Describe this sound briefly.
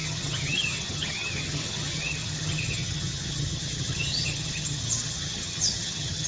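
Outdoor forest ambience: a steady high-pitched insect drone.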